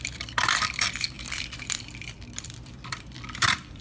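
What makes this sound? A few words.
keys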